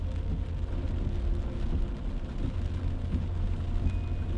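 Driving on a wet road in rain, heard from inside the cab: a steady low rumble of engine and tyres under a hiss of rain and road spray.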